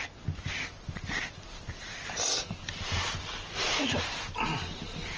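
A cat sniffing right at the microphone: short soft puffs of breath about twice a second, with a loud sharp snort about two and a half seconds in and another strong puff near four seconds.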